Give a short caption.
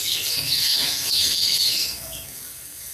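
House sparrows chirping, many short high chirps in quick runs.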